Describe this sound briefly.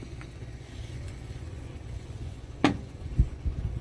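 Sharp metal clinks of a steel hand tool against an excavator's hydraulic control valve block while the boom holding valve is being tightened, about nine scattered clinks, some in quick pairs, over a steady low rumble.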